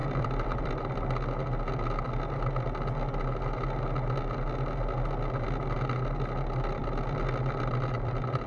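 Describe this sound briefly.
Foxbat A22LS light aircraft's engine and propeller running steadily at low power while taxiing, heard from inside the cockpit as a loud, even drone.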